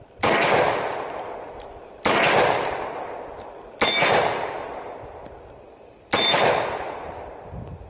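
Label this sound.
pistol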